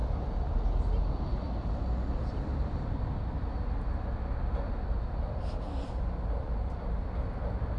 Gosselies, Rue Clément Ader, company race
People running near the airport.
Charleroi, Belgium, 21 October 2011, ~14:00